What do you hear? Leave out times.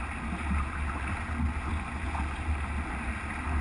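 Steady rush of water along the hull of a sailboat heeling close-hauled under sail, with wind on the microphone and a few small ticks from the rigging or fittings.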